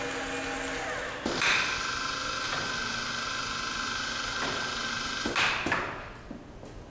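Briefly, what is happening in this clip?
Bench-scale automated bottle-filling and capping machine running: sharp clicks as its pneumatic stoppers and actuators switch, over a steady motor hum from the conveyor and cap-tightening head.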